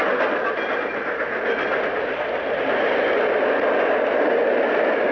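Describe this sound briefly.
Model steam freight train running past close by, its wheels rattling and clicking rapidly over the track as the cars roll by.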